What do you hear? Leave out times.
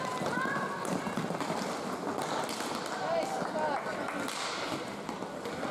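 Inline hockey play in a reverberant rink: repeated sharp clacks and thuds of sticks and puck, with voices calling out.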